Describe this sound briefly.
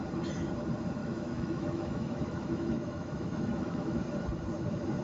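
Boeing 737-700's CFM56 jet engines heard from inside the cabin while the airliner taxis: a loud, steady rumble with several steady whining tones over it.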